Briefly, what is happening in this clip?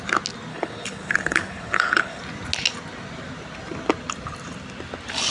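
Person biting and chewing shards of a fired red-clay surai pot coated with red clay paste, close to the microphone: many sharp, irregular crunches.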